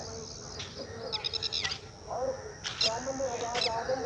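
Countryside ambience: bird chirps, including a quick trill about one and a half seconds in, over a steady high-pitched buzz, with wavering animal calls underneath.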